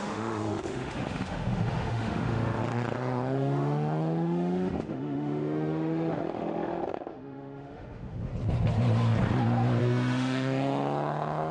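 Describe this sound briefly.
Mitsubishi Lancer Evolution X rally car's turbocharged four-cylinder engine accelerating hard in two runs, revs climbing and dropping with quick upshifts through the gears.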